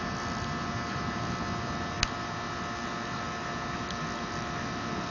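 Steady electrical hum over a hiss, with one sharp click about two seconds in.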